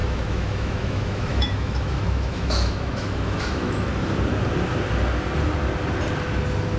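Steady low background rumble, with a light clink of eating utensils about two and a half seconds in.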